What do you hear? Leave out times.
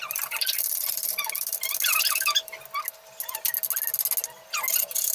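Wooden pieces being scraped and knocked as they are worked by hand: irregular bursts of scraping with sharp clicks.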